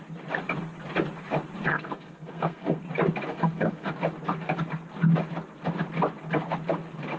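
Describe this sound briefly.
Front-loading washing machine in a wash cycle: the drum turns with a steady low motor hum while wet laundry tumbles and drops in the water, making irregular knocks and splashes.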